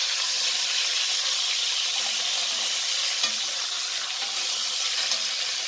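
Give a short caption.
Beef short ribs sizzling steadily as they sear in hot oil in an enameled cast-iron Dutch oven, with a couple of light clicks from the tongs turning them.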